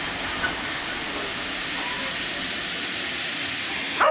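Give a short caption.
Steam locomotive passing close, with a steady hiss of steam escaping from its cylinder drain cocks.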